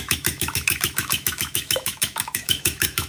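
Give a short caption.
Metal fork whisking beaten eggs in a ceramic bowl. A few scattered clinks of the fork on the bowl come first.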